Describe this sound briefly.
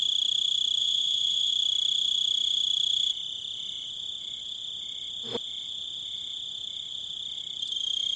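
Cricket trill.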